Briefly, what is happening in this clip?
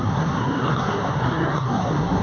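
A basketball being dribbled on an indoor court floor, repeated knocks over a steady loud noise.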